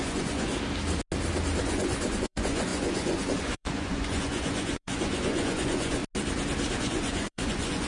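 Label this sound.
coloured pencil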